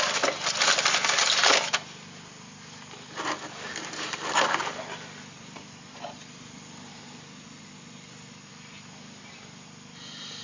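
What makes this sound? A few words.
hand tools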